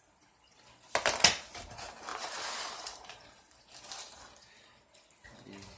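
Small hard parts and tools clattering and clicking on a work surface: a quick cluster of sharp clicks a little over a second in, then a scraping, rustling stretch and a few more light clicks.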